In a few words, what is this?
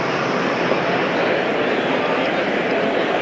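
golf shot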